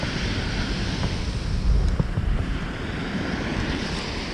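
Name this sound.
ocean waves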